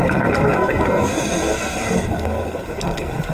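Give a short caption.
Scuba diver breathing through a regulator, heard underwater through the camera housing.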